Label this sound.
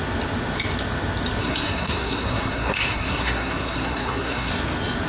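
eating food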